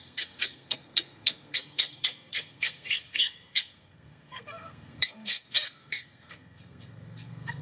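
A bird chirping: a rapid run of sharp, short chips, about three or four a second, breaks off about three and a half seconds in and comes back briefly a couple of seconds later. Near the end a short wavering call sounds over a low hum that swells.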